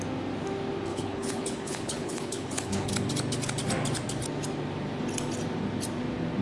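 Grooming scissors snipping through a cat's long fur in irregular runs of quick, sharp snips.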